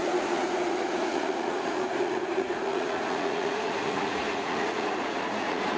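A field of race cars running at speed around the short track, blending into a loud, steady engine drone with a held pitch.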